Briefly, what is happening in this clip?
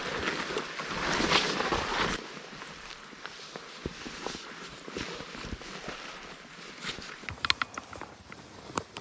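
Footsteps crunching along a frosty hillside track, with scrub brushing against clothing and gear.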